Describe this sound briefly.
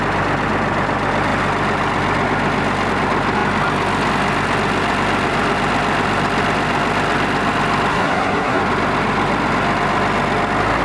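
Fendt 626 LSA tractor's diesel engine heard at its exhaust stack, idling steadily.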